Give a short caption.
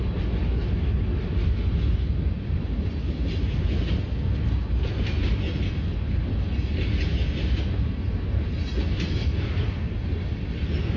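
Cars of a manifest freight train rolling past: a steady low rumble on the rails with wheel clatter that rises and falls.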